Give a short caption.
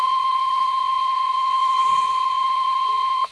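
NOAA Weather Radio warning alarm tone, a single steady high beep near 1050 Hz, played through a Midland weather radio's speaker.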